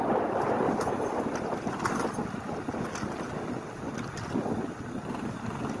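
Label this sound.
wind noise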